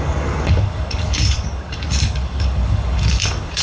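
Metal clinks and knocks as the steel frame of a hitch-mount bike carrier is handled and its arms unfolded: several sharp clacks, the loudest about one and a half seconds in, over a low steady rumble.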